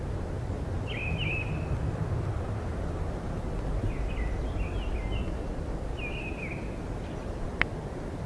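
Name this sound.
bird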